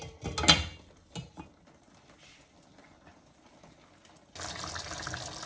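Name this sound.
simmering pot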